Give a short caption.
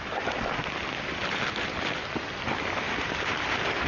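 Nylon camping gear being handled: an inflatable sleeping pad and hammock quilt fabric crinkling and rustling in irregular bursts.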